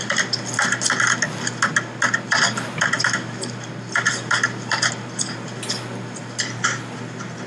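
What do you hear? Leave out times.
Runs of quick, light clicks in irregular bursts, with short pauses between, over a steady low hum.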